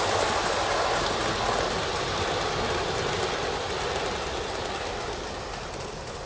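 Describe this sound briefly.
Gauge 1 live-steam model train, an Aster Schools 4-4-0 hauling coaches, running on garden track with its wheels clicking over the rail joints.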